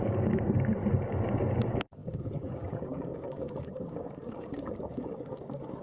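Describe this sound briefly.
Muffled rushing and gurgling underwater ambience.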